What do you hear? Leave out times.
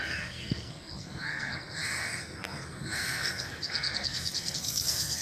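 Crows cawing over and over, with small birds chirping high and fast in between. A few sharp clicks break in.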